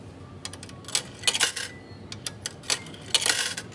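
Metal sake tokens clinking and dropping into a sake-tasting vending machine's coin slot, with sharp clicks and two short runs of metallic jingling.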